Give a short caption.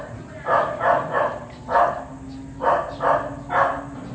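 A dog barking repeatedly: about a dozen short barks, irregularly spaced and often in quick runs of two or three.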